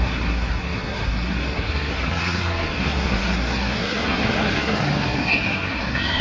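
Street traffic: cars driving through an intersection with a steady engine and tyre rumble. A short sharp click sounds about five and a half seconds in, and a brief thin high tone comes near the end.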